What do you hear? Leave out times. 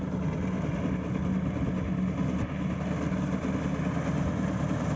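Al-Ghazi tractor's diesel engine running steadily under load as it drives a front-mounted reaper binder through standing wheat.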